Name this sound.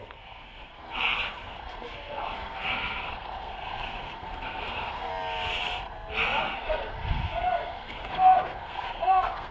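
footsteps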